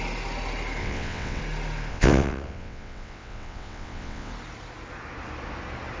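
A BMW N20 turbocharged four-cylinder engine idling with a steady low hum. A car door is slammed shut once, about one and a half seconds in, and the engine sounds fainter after it.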